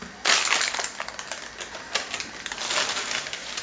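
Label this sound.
kitchen utensils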